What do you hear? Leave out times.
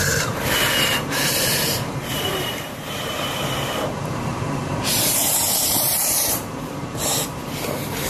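A person slurping hot ramen noodles.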